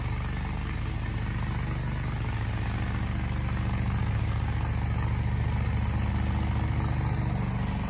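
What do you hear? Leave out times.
Toro GrandStand stand-on mower's engine running steadily with the blades cutting grass, its pitch shifting slightly now and then.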